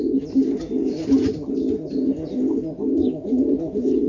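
Domestic pigeons cooing continuously, a low, warbling, many-layered murmur of several birds at once.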